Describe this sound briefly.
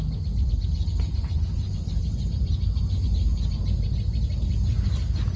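Insects chirping in a fast, even pulse over a steady low rumble.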